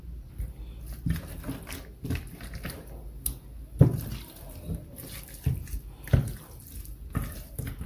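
Hands massaging spice rub into raw chicken pieces: irregular wet squelches and soft thumps.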